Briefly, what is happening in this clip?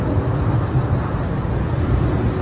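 Steady city street traffic, with the engine of a large road vehicle running close to the microphone.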